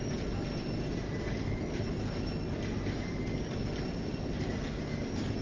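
Truck Loader 16P-DC belt conveyor bag loaders running under load: a steady, loud rumble of belts over rollers, with a thin high squeal that comes and goes every second or so and an occasional faint click.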